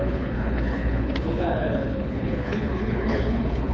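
Restaurant dining-room background: indistinct voices over a steady low hum, with a few light clicks.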